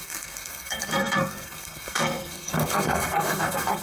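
Pasta and tomato sauce sizzling in a skillet on the stove, with a few sharp knocks against the pan, the loudest about two seconds in, and a rougher stretch of stirring noise near the end.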